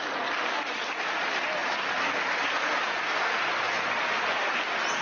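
Audience applauding steadily, a dense clapping that runs without a break.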